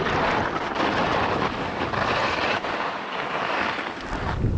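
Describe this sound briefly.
Skis scraping and carving over hard snow through a run of turns, with wind rushing over the microphone; the noise swells and fades over and over as the turns come.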